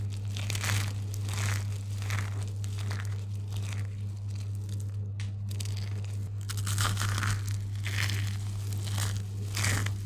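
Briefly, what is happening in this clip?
Dry soap shavings and crumbled soap pieces squeezed and crushed in the hands.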